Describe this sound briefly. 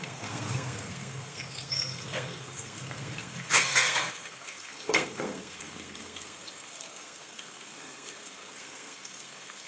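Food sizzling in a hot pan.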